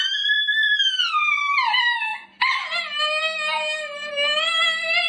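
Husky-type dog howling in two long drawn-out calls. The first is high and rises then falls. The second, after a short break, is lower and steady and drops off at the end.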